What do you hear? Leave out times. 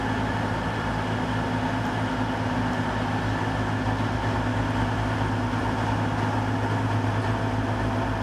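Regional train idling at the platform: a steady engine hum with a fast low pulsing underneath.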